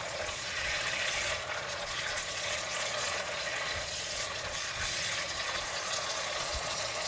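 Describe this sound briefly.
Green beans sizzling in a thin sauce in a non-stick wok, stirred with a silicone spatula: a steady sizzle with a few soft scrapes and clicks.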